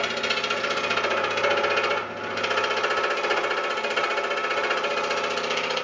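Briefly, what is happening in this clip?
Scroll saw running, its reciprocating blade cutting through a thin copper sheet taped on both faces, making an interior cut.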